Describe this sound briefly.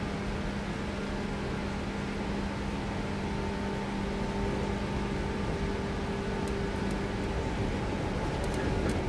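Running noise inside the motor car of a JR West 115 series electric train, KuMoHa 115-1513: its MT54 DC traction motors hum at a steady pitch over the rumble of the wheels on the rails as the train travels at an even speed.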